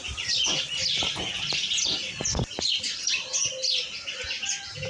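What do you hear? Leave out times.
Birds chirping: a dense, continuous run of short, high-pitched chirps.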